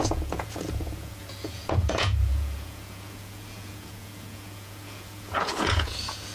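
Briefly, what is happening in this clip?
Irregular clicks, taps and scraping of a screwdriver and gloved hands working on a chainsaw's carburettor, fuel line and plastic housing.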